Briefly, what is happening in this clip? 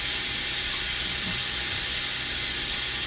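Vacuum brake bleeder running.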